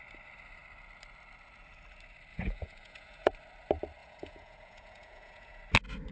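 Muffled underwater ambience through a GoPro's waterproof housing: a low steady hiss with a few scattered clicks and knocks in the middle and one sharp click near the end. In the last half second it cuts to the louder noise of the boat and wind.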